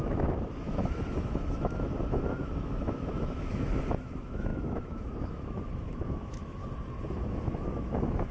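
Wind buffeting the microphone of a moving motorcycle, with the bike running underneath and a steady high tone that wavers slightly throughout.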